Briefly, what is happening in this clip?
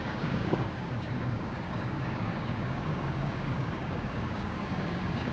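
Steady road noise inside a moving car's cabin: low engine hum and tyre rumble on asphalt.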